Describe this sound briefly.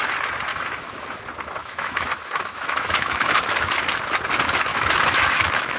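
Car driving on an unpaved dirt road.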